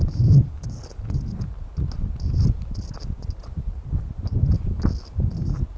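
A hiker's footsteps on a dry, needle-strewn dirt forest trail: a dull thump about every half second to second, several with a short high crunch.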